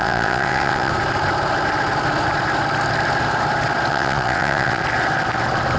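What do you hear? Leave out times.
Motorcycle engine running steadily at freeway speed, heard through a bike-mounted action camera with wind and road noise over it.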